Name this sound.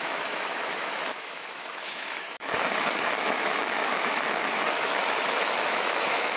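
rain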